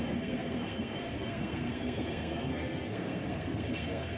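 Passenger express train moving slowly on the rails, heard from an open coach door: a steady rumble of the coaches' wheels and running gear, with a faint steady high tone above it.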